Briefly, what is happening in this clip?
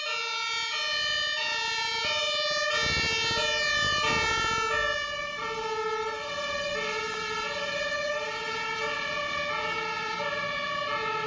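German two-tone Martinshorn sirens of several fire engines under emergency signal, their high-low tones alternating and overlapping out of step.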